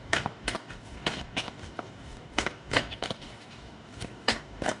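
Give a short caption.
A deck of tarot cards being shuffled by hand.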